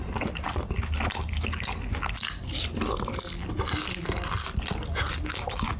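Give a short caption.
Close-miked eating: chewing and biting of jajangmyeon and Korean-Chinese side dishes, a steady run of small wet clicks.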